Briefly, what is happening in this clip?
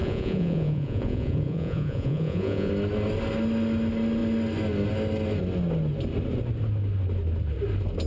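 Lada rally car's four-cylinder engine heard from inside the stripped, caged cabin, revving hard and dropping again over and over through gear changes and lifts.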